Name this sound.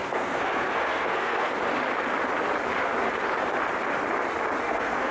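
applause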